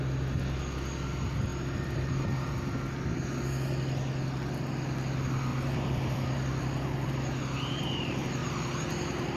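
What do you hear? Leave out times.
Diesel engine of heavy road-works machinery running steadily, a low continuous hum.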